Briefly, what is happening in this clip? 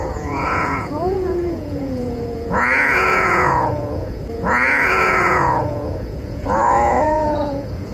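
Two domestic cats yowling in a face-off.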